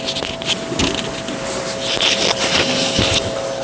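Handling noise from a clip-on lavalier microphone being fiddled with and refitted after it fell to the floor: scattered clicks and rustling, with a faint steady hum underneath.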